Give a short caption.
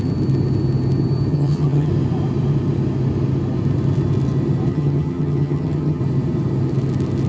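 ATR 72 turboprop engines and propellers heard from inside the passenger cabin during the approach to landing: a steady low hum over a constant rushing drone.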